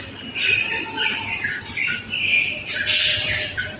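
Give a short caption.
Young partridges giving short, soft chirping calls scattered through.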